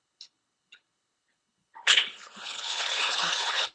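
Applause starts suddenly about halfway in, after near silence with a couple of faint clicks, and carries on steadily.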